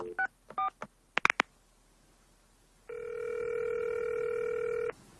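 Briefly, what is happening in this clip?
Telephone call being placed.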